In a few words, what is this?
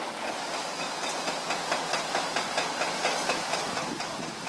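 hydraulic breaker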